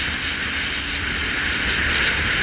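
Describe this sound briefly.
Motorcycle riding at steady speed.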